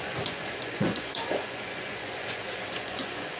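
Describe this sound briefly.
Scattered light clicks and taps at irregular intervals from hands working a strap fastener that holds a fishing rod to a fishing bag.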